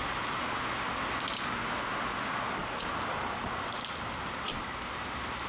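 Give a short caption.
Bee vacuum, a shop-vac motor, running steadily with a constant rushing whir, broken by scattered sharp ticks.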